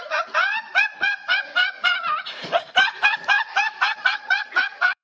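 A teenage boy laughing hard in a high, squeaky voice, in quick pulses about four a second, with a gasping breath about two and a half seconds in. The laughter cuts off suddenly near the end.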